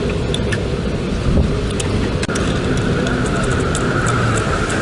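Light scattered clicks and taps of hands and a small tool working on the metal breaker plate of an open distributor, over a low steady rumble, with one soft thump about one and a half seconds in.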